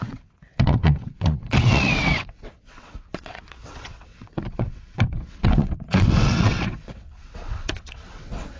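Milwaukee M12 cordless impact driver whirring in several short bursts as it spins off the undertray's 10 mm nuts, one burst ending in a falling whine, with small clicks between the bursts.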